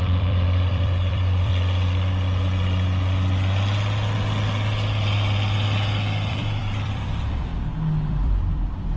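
John Deere tractor engine running steadily at working revs, then dropping to a lower, slower note about seven and a half seconds in as the revs fall. A few sharp clicks near the end.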